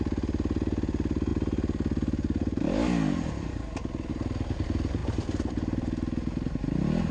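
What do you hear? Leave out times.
Dirt bike engine running under way, its pitch sweeping up and down as the throttle is worked.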